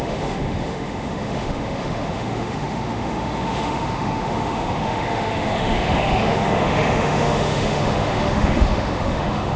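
Wind buffeting the microphone as a steady low rumble, growing stronger in the second half with a few louder gusts.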